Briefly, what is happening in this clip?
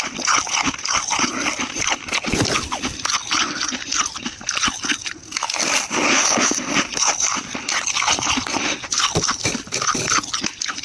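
Soft, dry freezer frost being bitten and chewed close to the microphone.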